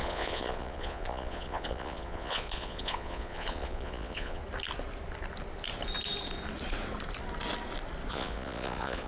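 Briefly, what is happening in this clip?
A person eating close to the microphone: chewing and crunching food, with many short crisp clicks and crackles.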